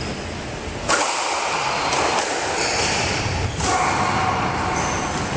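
Squash rally: a squash ball smacked by rackets and hitting the court walls, five sharp, irregularly spaced hits, with short high squeaks from shoes on the wooden court floor.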